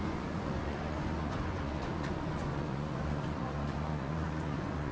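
Steady street traffic noise, with a low engine hum that holds one steady pitch through the second half and a few faint clicks.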